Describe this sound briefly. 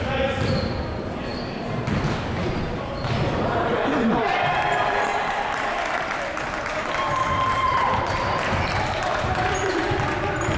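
Basketball bouncing on a hardwood gym floor during play, with short high sneaker squeaks and shouting voices, all echoing in a large gymnasium.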